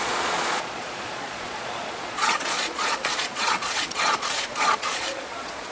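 A hand plane scraping shavings off a block of peanut brittle in quick repeated strokes, about three a second, for three seconds. Before that comes a second and a half of steady hiss.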